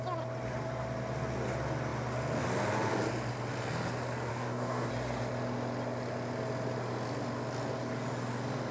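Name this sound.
boat engine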